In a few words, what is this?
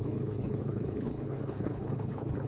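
motorcycle engine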